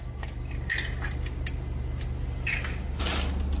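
Light clicks and clatters of kitchen containers and utensils being handled on a counter during food preparation, over a steady low hum, with a short rustle near the end.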